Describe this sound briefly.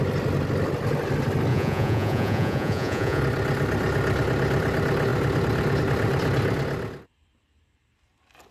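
A few clicks of the ignition key.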